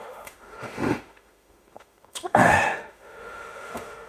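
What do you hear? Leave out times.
A man's hard, breathy blowing out and sucking in of air through the mouth, about five gusts with pauses between them, the last one loudest. It comes from the burn of 2x-spicy fire noodles in his mouth.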